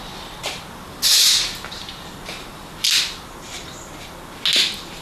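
Drinking fizzy water from a plastic bottle: three short, breathy hissing sounds about a second and a half apart, with quiet between them.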